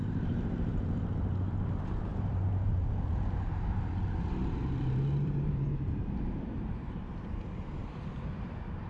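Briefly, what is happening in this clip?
Continuous wind rumble on the microphone of a bicycle-mounted camera while riding.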